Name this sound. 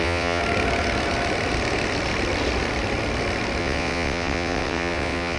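diesel engine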